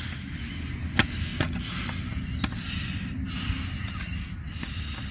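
A few light clicks and taps of hard plastic as the pressure washer's white plastic tank and black plastic housing are handled, over a steady low rumble.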